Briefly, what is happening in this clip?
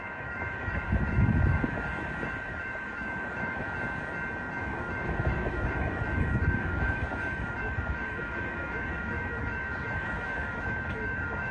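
Metra commuter train approaching the station.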